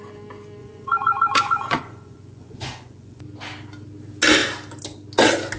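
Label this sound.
telephone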